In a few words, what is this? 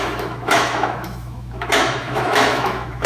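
toy lawnmower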